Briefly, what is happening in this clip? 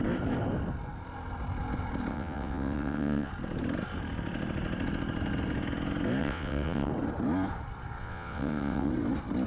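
Enduro dirt bike engine revving up and down while riding over dirt track, mixed with a heavy rumble.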